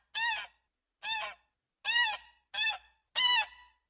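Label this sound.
goose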